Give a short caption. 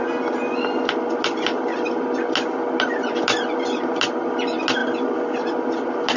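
Chef's knife slicing garlic cloves on a plastic cutting board: sharp, irregular knocks each time the blade meets the board, sometimes several in quick succession, with short pauses between runs.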